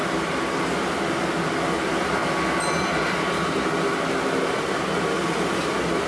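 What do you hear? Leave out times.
Running noise inside a Kintetsu 1220 series electric train car with Hitachi GTO-VVVF traction equipment: a steady rumble of wheels on rail with a few unchanging hums and tones.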